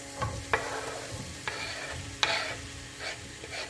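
Diced onion being scraped off a wooden chopping board into hot oil in a frying pan, sizzling. About six short scrapes of the board and onion sound over the sizzle.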